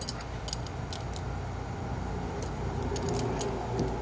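Crescent wrenches clinking against the catch can's metal fittings as they are loosened and turned. The sharp metallic clicks come in two bunches, near the start and again about three seconds in, over a steady low hum.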